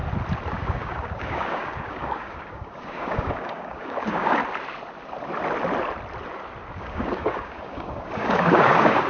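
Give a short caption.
Small sea waves breaking and washing up a pebbly beach.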